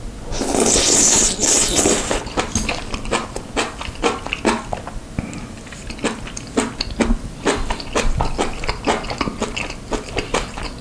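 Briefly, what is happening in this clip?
Close-miked eating: a person chewing and biting braised kimchi, pork belly and noodles, with many small wet clicks and crunches.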